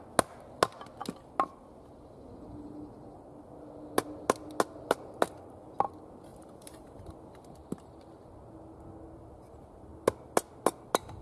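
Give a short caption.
Wooden baton striking the spine of a knife to split kindling on a wooden chopping block.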